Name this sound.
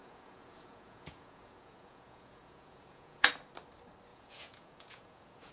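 frying food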